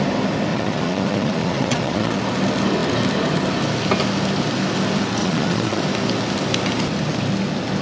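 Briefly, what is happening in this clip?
Pork sizzling on a tabletop Korean barbecue grill: a steady hiss, with a faint low hum underneath.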